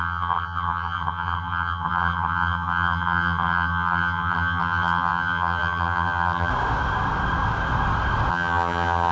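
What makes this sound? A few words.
siren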